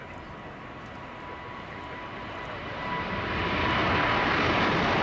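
Two GEnx turbofan engines of a Boeing 787-8 at takeoff power on climb-out: a broad jet roar that grows louder about two and a half to three and a half seconds in as the airliner comes overhead, with a thin steady tone running through it.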